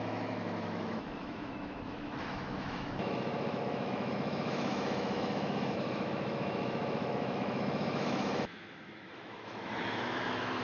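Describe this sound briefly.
Tatrapan 6x6 armoured vehicle's engine running under load and revving as it drives off-road, in several spliced takes. The pitch rises and falls, and the sound changes abruptly at each cut.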